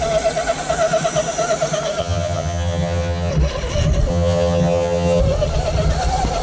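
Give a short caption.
Radio-controlled multi-axle scale truck driving through sand: its drivetrain whines steadily, the pitch rising and falling with the throttle, over a low rumbling noise.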